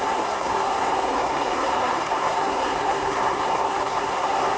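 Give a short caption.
Steady mechanical whirr with a constant hum, unchanging through the picture's cuts: the running noise of a film projector playing silent footage.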